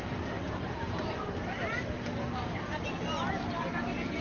Rides, games and carnival barkers, stationed northwest of the grandstand. Stereo mics (Audiotalaia-Primo ECM 172), recorded via Olympus LS-10.